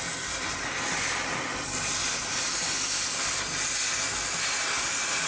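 Oxy-acetylene cutting torch hissing loudly as its jet cuts through a rusted steel bumper bracket. The high hiss drops off near the end.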